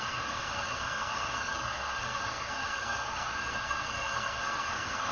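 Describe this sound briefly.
Cooking at a flat-top griddle over a steady low hum, with occasional clicks and light clatter.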